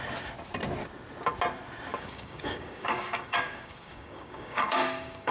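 Several sharp metal clinks and knocks from hand tools and a shock-and-spring assembly being handled, spread out irregularly; the loudest, about four and a half seconds in, rings briefly.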